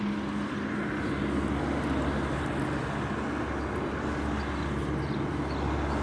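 Low, steady engine drone of a motor vehicle over a rumble, with no sharp events.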